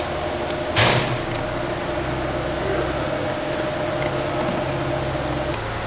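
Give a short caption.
A steady background hum.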